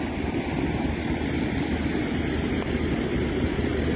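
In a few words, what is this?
floodwater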